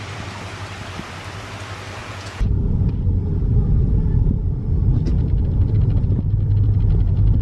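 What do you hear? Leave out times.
Steady hiss of heavy rain falling.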